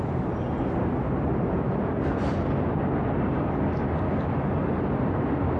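Steady rumble of city traffic ambience, an even low noise without distinct vehicles or tones.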